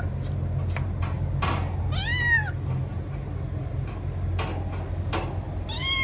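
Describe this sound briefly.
Kittens meowing.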